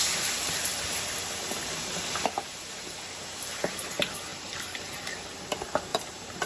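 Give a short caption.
Marinated chicken sizzling in hot oil in a frying pan on high heat.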